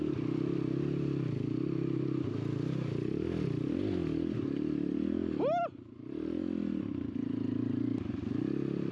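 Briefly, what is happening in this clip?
Apollo RFZ 125cc dirt bike's single-cylinder four-stroke engine running under throttle, its pitch rising and falling with the trail.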